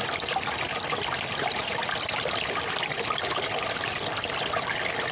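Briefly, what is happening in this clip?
Water trickling and splashing steadily.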